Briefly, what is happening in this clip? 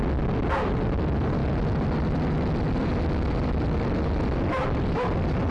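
Small camera drone's propellers and motors, picked up by its own onboard microphone: a very loud, steady whirring buzz with an even hum.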